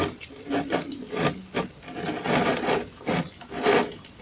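Fingers scraping and rubbing glue-and-borax slime around a plate, in an irregular series of short scrapes.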